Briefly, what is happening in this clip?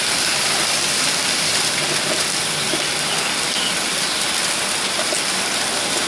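Beef sizzling on a grill: a steady hiss with occasional sharp pops and crackles.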